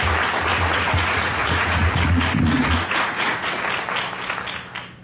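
Audience applauding, a dense patter of many hands clapping that fades and stops about four and a half seconds in.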